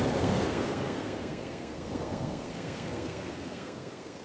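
Ocean surf with wind, a steady rushing noise that fades out gradually.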